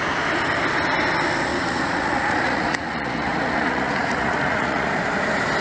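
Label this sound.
jet airliner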